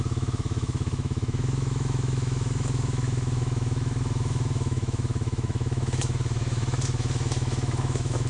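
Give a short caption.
A motor vehicle driving along, its engine running with a steady drone that drifts slightly up and down in pitch. Occasional light clicks and crackles come from the ride.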